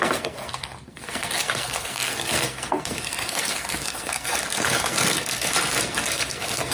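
Newspaper wrapping crinkling and rustling continuously as it is pulled open and crumpled by hand to unwrap a glass piece.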